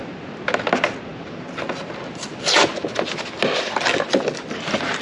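Rigid plastic clamshell packaging of a new air filter being pried open and handled: scattered crackles and clicks, with one sharp snap about three and a half seconds in and a quick run of crackles near the end.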